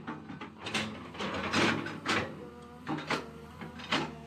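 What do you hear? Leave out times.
Komatsu crawler excavator's diesel engine running steadily as it works rocky ground, with frequent sharp clanks and knocks of steel on stone.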